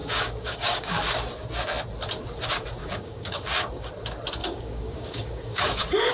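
A woman crying: repeated sniffles and shaky breaths, then a louder sob near the end.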